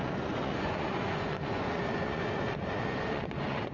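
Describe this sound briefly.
Yamaha R1's inline-four engine running at a steady cruise under heavy wind noise on the microphone. The engine's pitch dips slightly.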